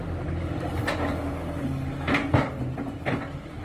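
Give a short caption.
Kato crawler excavator's diesel engine running steadily.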